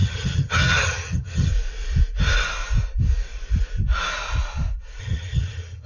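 A racer breathing hard, close up and out of breath from exertion, with a hissing breath about once a second. Irregular low thumps run underneath.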